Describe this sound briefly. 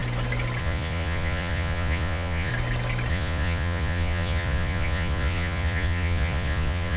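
Saltwater aquarium sump water trickling and splashing steadily, with a constant low hum underneath.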